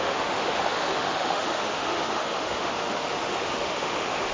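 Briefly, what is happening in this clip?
Spillway water rushing steadily over shallow rocks.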